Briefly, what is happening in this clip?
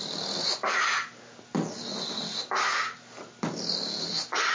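Beatboxing a slow, steady beat: a low kick.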